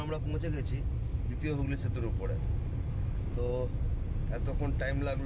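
Steady low rumble of a moving car heard from inside the cabin: engine and road noise that runs on without a break beneath a man talking.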